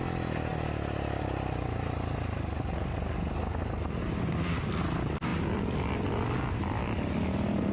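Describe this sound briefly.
Yamaha YFZ450R ATV's single-cylinder four-stroke engine running under racing load, its pitch rising and falling again and again as the throttle is worked.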